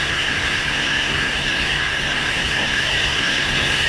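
Steady rushing of creek water spilling over a low concrete dam and running through shallow riffles.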